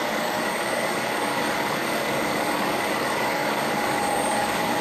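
Ninja Creami Deluxe running its re-spin cycle: the motor drives the blade back down through the pint of frozen ice cream as a steady, even whir. The re-spin is there to make a still slightly crumbly batch creamier.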